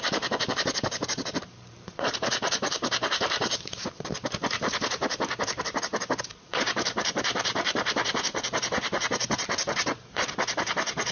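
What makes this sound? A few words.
scratch-off ticket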